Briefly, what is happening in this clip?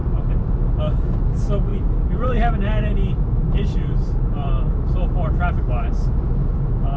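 Steady drone of a car's engine and tyres heard from inside the cabin at highway speed, with a man's voice talking over it.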